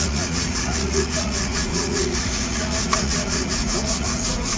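Quick, even back-and-forth scrubbing strokes, about seven a second, of a brush on a circuit board; they stop abruptly at the end.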